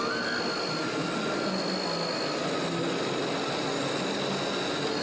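Scale radio-controlled Cat M322C wheeled excavator at work, its hydraulic pump and motors giving a steady high whine that drops out and comes back a few times, over a steady hiss.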